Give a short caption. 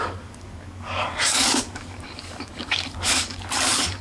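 Slurping of jjajang (black bean sauce) instant noodles: sharp, airy sucking slurps.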